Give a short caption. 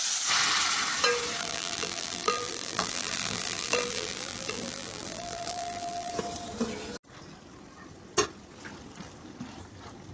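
A metal spoon clinking against a steel pot a few times as raw onions, tomatoes and spices are mixed.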